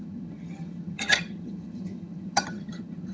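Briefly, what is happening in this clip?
A metal spoon clinking against a ceramic bowl: a few separate sharp clinks.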